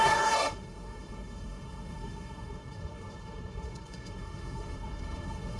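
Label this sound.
bus horn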